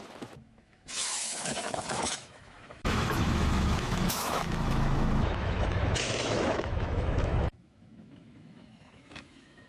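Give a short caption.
Car tyres rolling over and crushing objects in a run of short clips, with loud crunching and cracking as things such as a block of dry instant noodles break under the weight.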